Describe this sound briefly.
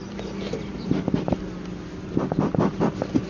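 Honeybees buzzing in the hive box, a steady low hum. Scattered clicks and knocks come over it.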